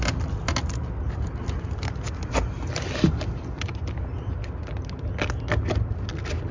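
A plastic bag crinkling as it is handled and pulled off the open end of a coolant hose, with scattered small clicks and scrapes and a brief rustle about two and a half seconds in.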